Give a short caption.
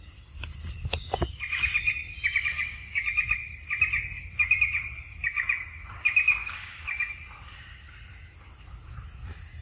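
Forest ambience: a steady high insect drone.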